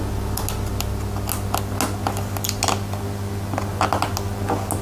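Irregular small clicks and ticks of a fine metal mesh air-intake grille being bent and pressed into the groove of a small plastic model engine part by hand.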